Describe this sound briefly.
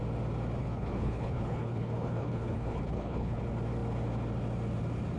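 Steady drone of a Douglas C-47's Pratt & Whitney R-1830 Twin Wasp radial engines and propellers at cruise, heard from inside the cabin: a strong low hum with a constant rushing noise over it.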